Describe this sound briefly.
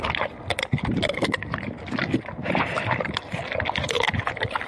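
Bullmastiff chewing a raw chicken bone: irregular sharp crunches and cracks as its jaws break the bone.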